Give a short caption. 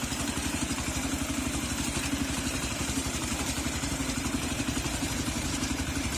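Kentavr MB 1010DE-6 heavy walk-behind tractor's 10 hp single-cylinder diesel engine running steadily under way.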